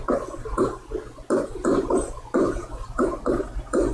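Pen writing by hand on a board: a quick run of faint, irregular taps and short scrapes, about three to four strokes a second.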